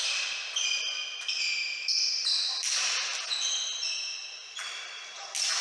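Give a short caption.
A table tennis rally: the plastic ball struck by rubber bats and bouncing on the table, a run of sharp pocks that each ring briefly in a large hall.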